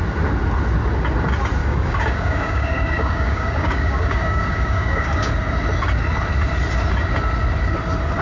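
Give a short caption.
JR East E233 series 8000 subseries electric commuter train running at speed, heard from inside the driver's cab: a steady low rumble of wheels on rail with scattered clicks over the track.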